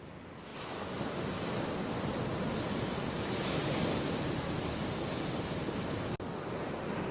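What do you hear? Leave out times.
Ocean surf breaking in the shorebreak: a steady rush of crashing waves and whitewater.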